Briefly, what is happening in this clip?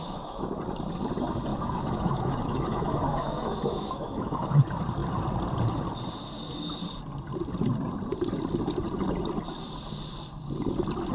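Scuba diver breathing through a regulator, heard underwater.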